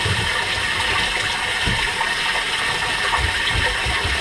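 Water lapping and gurgling against the hull of a drifting boat, with uneven low rumbling swells.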